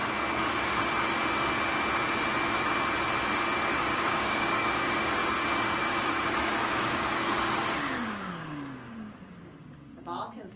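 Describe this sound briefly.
Shop-Vac wet/dry vacuum switched on, its motor running loud and steady with a constant whine while blowing air out of the exhaust port.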